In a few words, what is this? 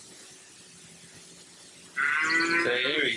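voice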